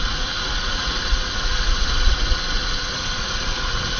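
Bajaj Pulsar RS200's single-cylinder engine running steadily at low revs as the motorcycle rolls slowly over a rough dirt track, with an uneven low rumble.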